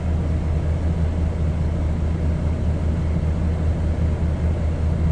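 Diesel engine of farm machinery running steadily at a constant speed, a loud, even low drone.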